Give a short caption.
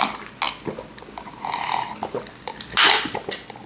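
Close-miked eating: chewing and biting, with the small cracks of shrimp and crab shells being peeled by hand. A few short, sharp noises stand out.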